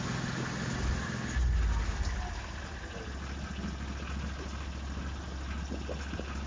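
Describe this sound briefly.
2020 Argo Frontier 6x6 amphibious ATV's engine running steadily as it drives over grass.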